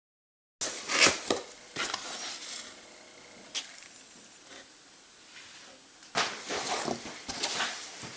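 Silence, then from about a second in a series of knocks, clicks and rustles from things being handled at close range, with a second busier stretch near the end.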